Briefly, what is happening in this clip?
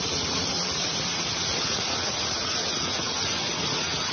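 BOGONG 300 W handheld pulsed laser cleaner ablating rust from metal: a steady, high crackling hiss made of rapid fine clicks, with the machine's faint hum underneath.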